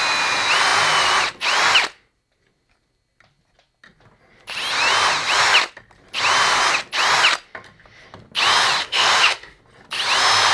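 Electric drill boring dowel holes through a metal doweling jig into plywood: a string of about eight short runs, the motor whining up and dropping away each time, with a quiet pause of a couple of seconds after the first two.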